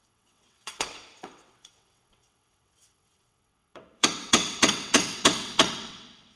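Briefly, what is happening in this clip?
Hammer striking a CV axle, metal on metal: a few light taps.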